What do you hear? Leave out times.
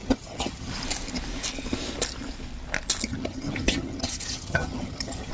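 Close-miked eating sounds from a meal of stir-fried pork cartilage and rice balls.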